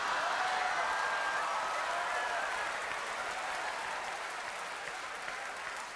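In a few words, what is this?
audience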